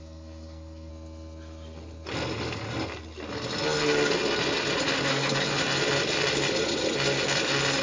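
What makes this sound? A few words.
plastic cutter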